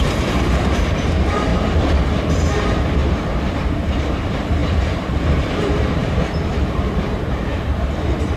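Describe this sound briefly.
Siemens Desiro electric multiple unit pulling away.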